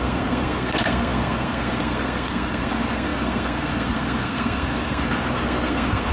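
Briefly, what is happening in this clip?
Soft scratching of a 6B graphite pencil shading on sketchbook paper over a steady background hum.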